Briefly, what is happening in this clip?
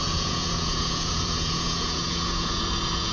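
Walk-behind diamond-blade saw running steadily while wet-cutting asphalt: a steady engine drone under the rushing noise of the blade in the cut.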